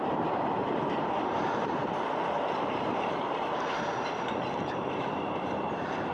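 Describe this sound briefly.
CTA 5000-series rapid transit train running on elevated track, with a steady rumble of wheels on rail.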